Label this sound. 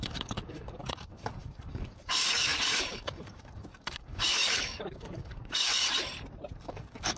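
scraping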